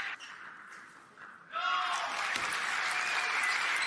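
Arena crowd applauding and cheering a won point. The clapping dies away at first, then swells sharply about two seconds in with a shout and holds steady.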